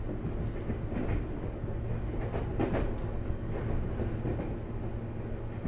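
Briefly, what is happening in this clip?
JR 415 series electric multiple unit running, its wheels clicking over rail joints.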